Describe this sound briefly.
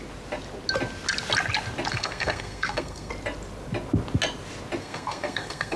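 A clock ticking steadily.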